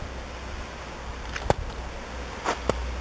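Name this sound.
snow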